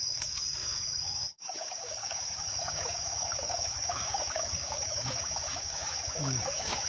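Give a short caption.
Steady high-pitched insect chorus of forest insects, droning without a break.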